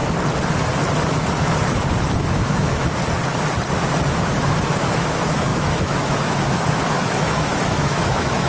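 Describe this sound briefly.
Shallow floodwater rushing steadily over the ground, a constant hiss of running water.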